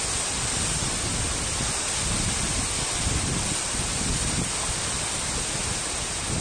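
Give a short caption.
Waterfall's steady rushing of falling water.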